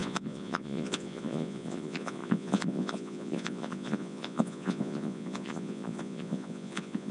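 Rain shower: scattered raindrops ticking sharply close to the microphone over a steady muffled hiss of rain, heard through a microphone tucked in a hoodie pocket.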